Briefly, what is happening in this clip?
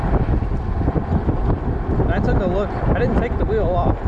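Wind buffeting the microphone during an e-bike ride: a dense, steady rumble with wavering tones that rise and fall over it.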